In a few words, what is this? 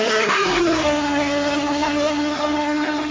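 race car engine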